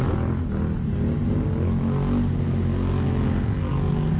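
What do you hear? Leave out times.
Ural truck's engine running steadily as the truck crawls through mud.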